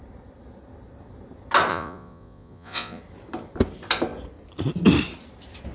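Irregular sharp knocks and clicks, some with a short metallic ring, from the grill and the camera being handled. They start after a quiet stretch with a faint low hiss, about two seconds in.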